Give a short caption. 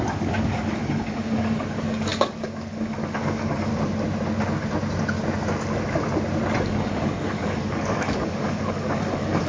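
Diesel engine of a light Isuzu truck running steadily as the truck crawls through a shallow, rocky river, with scattered short knocks over the hum.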